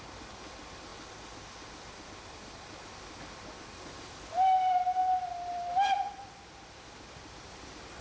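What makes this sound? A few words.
steam locomotive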